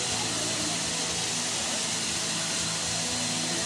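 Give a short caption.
Steam locomotive No. 70 letting off a loud, steady hiss of steam, with a faint low hum beneath it.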